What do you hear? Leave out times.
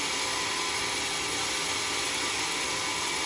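Homemade band sawmill running steadily, its blade sawing lengthwise through a log.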